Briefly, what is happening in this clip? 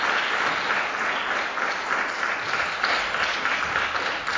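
The last chord of a bowed-string and piano piece dies away in the first moment.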